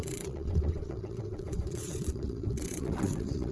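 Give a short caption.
Boat's outboard motor running steadily at trolling speed, a continuous low drone.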